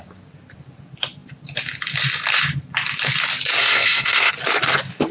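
A trading-card pack wrapper crinkling and tearing as it is ripped open by hand, in a run of rustles starting about a second in and dying away just before the end.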